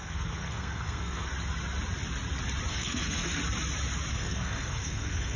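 Steady wind rumbling on the microphone over an even hiss of sea water.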